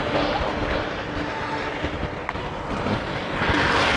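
Street background noise with vehicles running, and one sharp click about two and a half seconds in.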